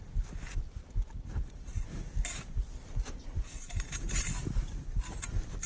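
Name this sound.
footsteps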